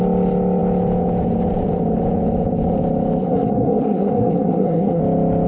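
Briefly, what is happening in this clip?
Motorcycle engine running at a steady cruising speed over a constant low rumble.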